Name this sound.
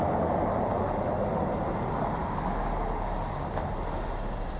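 outdoor ambience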